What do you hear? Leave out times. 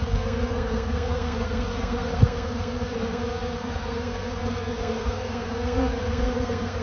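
A swarm of honeybees buzzing steadily as they fly around and feed at an open pollen feeder, a continuous droning hum with a few brief louder blips.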